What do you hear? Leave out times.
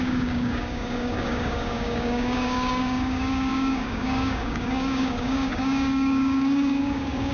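Legend car's Yamaha 1250 cc four-cylinder motorcycle engine at racing speed, heard from inside the cockpit, its pitch rising and falling with the throttle through the turns.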